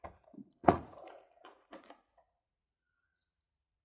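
A thump about a second in as a large gift-wrapped box is set down on a table, amid a few small clicks and a brief rustle of its glossy wrapping paper.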